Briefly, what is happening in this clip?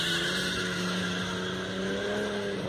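Stunt car's engine held at high revs, a steady pitch, while its tyres skid and squeal as it spins around cones.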